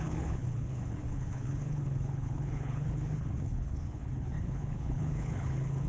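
Small motorcycle engine running steadily while riding at low speed, with street traffic noise around it.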